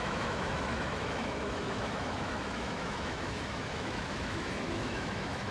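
A CN mixed freight train's cars rolling steadily past at close range: tank cars, covered hoppers and boxcars making a continuous rumble of steel wheels on the rails.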